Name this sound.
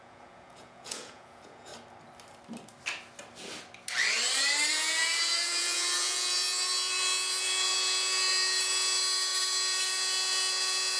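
oscillating tool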